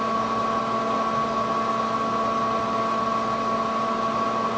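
Room ventilation fan running: a steady hum with a constant high whine.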